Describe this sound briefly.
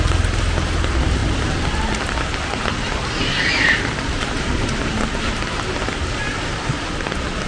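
Heavy rain falling steadily.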